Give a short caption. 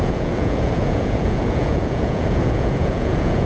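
Royal Enfield Continental GT 535's single-cylinder engine running steadily under way at road speed, heard through heavy wind rush on the bike-mounted camera's microphone, its pitch shifting slightly now and then.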